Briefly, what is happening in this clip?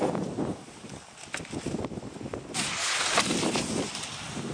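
Wind rumbling on the microphone.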